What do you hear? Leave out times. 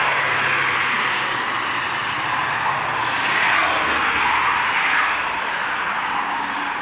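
Steady road traffic.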